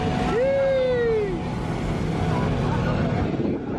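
A person's drawn-out call, about a second long near the start, rising and then falling in pitch, over a steady low rumble of vehicle engines.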